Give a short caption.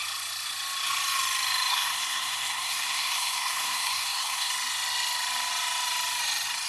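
Small sawmill ripping a teak plank lengthwise.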